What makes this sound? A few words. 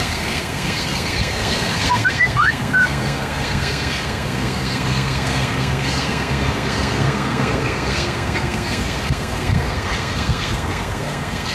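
phone notification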